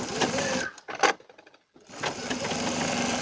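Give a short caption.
Sewing machine stitching a seam in six runs with short pauses between.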